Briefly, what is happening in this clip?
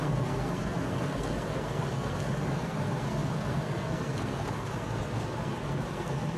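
Automatic drive-through car wash heard from inside the car: brushes and water working over the body with a constant rumble.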